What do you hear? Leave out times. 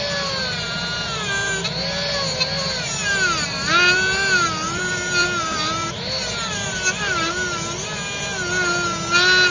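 Handheld rotary tool with a small grinding wheel, whining as it grinds the plier jaws of a steel multitool. Its pitch wavers up and down again and again, and the going is slow on metal that is really hard.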